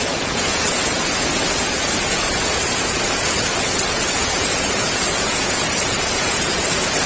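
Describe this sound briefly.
Heavy rain falling: a steady, even hiss with no single drops or splashes standing out.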